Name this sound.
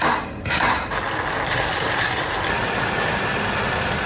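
knife chopping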